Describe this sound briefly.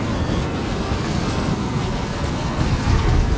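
Surf breaking and washing over the boulders of a rocky shoreline, a steady rushing noise with wind on the microphone.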